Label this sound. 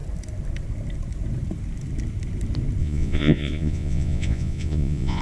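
underwater noise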